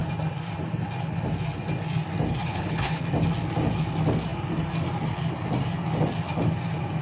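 Homemade treadle lathe running off a Singer sewing-machine treadle, its large disc pulley and spindle spinning with a steady mechanical rumble. Faint knocks from the treadle and belt drive come at roughly every half second to a second, and a single sharp click sounds near the end.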